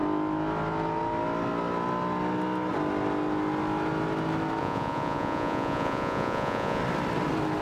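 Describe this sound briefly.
BMW M3 engine heard from inside the cabin under hard acceleration.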